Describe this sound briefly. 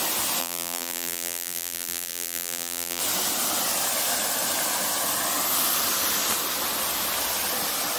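Small waterfall pouring down a rock face into a shallow pool.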